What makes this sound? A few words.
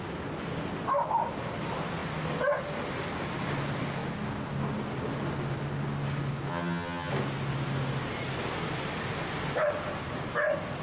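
dog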